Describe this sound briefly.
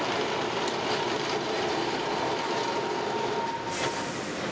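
Kolkata tram, an articulated two-car tramcar, running slowly round the curved track of a turning circle, its wheels clattering and clicking on the rails.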